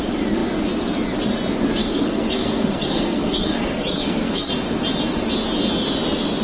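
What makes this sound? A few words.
jet airliner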